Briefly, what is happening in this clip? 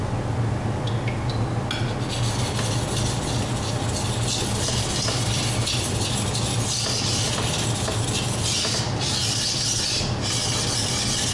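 R2-steel Japanese kitchen knife blade being stroked back and forth on a wet whetstone: a steady gritty scraping with each pass.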